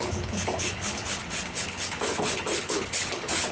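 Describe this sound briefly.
A trigger spray bottle squirting RuGlyde tire-mounting lubricant again and again onto a motorcycle tire's bead at the rim edge.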